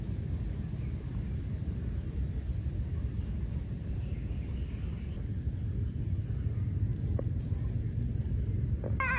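Steady high chirring of crickets and other insects over a faint low background hum. Near the end a much louder pitched call cuts in.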